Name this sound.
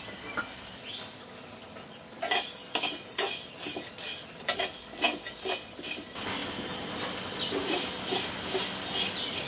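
stirring spices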